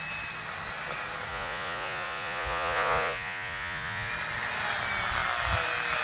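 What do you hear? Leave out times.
Dremel rotary tool with a cut-off disc grinding through the head of a metal rivet on a shovel handle.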